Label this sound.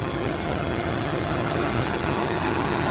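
bulldozer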